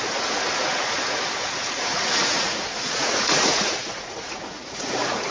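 Small waves lapping and washing against a rocky shoreline. The wash swells and eases in slow surges every couple of seconds.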